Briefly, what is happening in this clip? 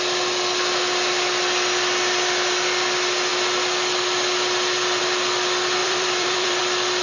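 Handheld rotary tool with a sanding drum running at steady high speed: a loud, even high whine.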